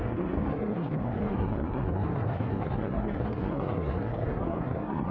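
Wind rushing over a GoPro microphone in flight under a paraglider: a loud, steady rumble of airflow noise.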